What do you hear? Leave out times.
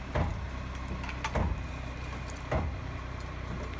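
Rear-loading garbage truck running a compaction cycle.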